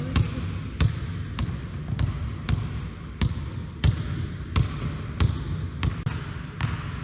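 Basketball dribbled on a wooden gym floor: a steady run of bounces, about one and a half a second.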